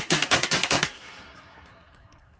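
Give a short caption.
Colt 9mm AR-pattern blowback carbine firing single shots, quick pairs and rapid bursts of several rounds each.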